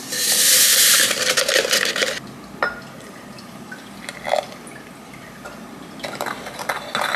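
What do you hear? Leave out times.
A long metal spoon stirring a glass of espresso and syrup, clinking rapidly against the glass in several bursts of quick clinks.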